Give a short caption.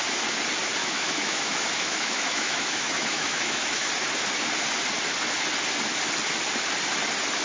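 Small waterfall cascading over boulders: a steady rush of water.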